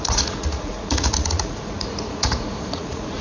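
Typing on a computer keyboard: clusters of key clicks in the first half and a single keystroke about two and a half seconds in.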